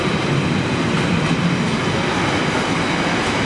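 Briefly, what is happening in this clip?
Container flat wagons of a long intermodal freight train rolling past: a steady, even noise of wheels running on the rails.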